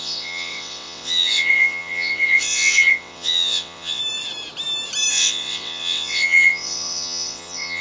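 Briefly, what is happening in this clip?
Birds chirping and singing in many short, quick calls repeated throughout, with a fainter steady background hiss.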